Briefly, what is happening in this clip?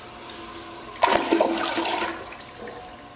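Crane Plumbing Hymont toilet flushing, a flush called weak.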